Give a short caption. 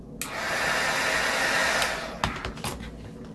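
Heat gun blowing a short blast of hot air to soften the vinyl wrap.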